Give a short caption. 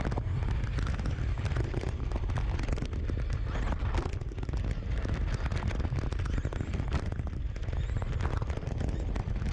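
Onboard sound of a Traxxas RC car running flat out on rough asphalt: a loud, heavy rumble with dense crackling from the tires and shaking chassis. The electric motor's whine rises and falls as the car accelerates and slows.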